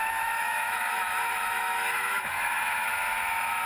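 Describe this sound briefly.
Formula Vee race car's Volkswagen-based air-cooled flat-four engine heard from the cockpit at racing speed.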